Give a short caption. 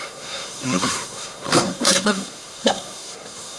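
A wounded man coughing and choking.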